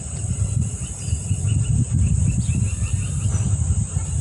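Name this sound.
insects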